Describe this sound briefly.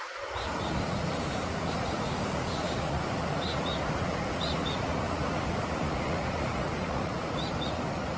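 Steady rushing of wind and surf by the sea.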